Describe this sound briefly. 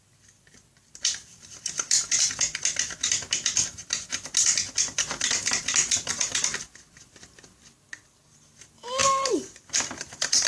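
Metal spoon scraping and tapping rapidly around the inside of a small plastic yogurt cup, in two long runs of quick clicking strokes.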